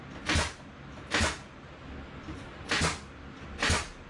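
Pneumatic nail gun firing nails into cedar fence boards: four sharp shots, a second or so apart, with a longer gap after the second.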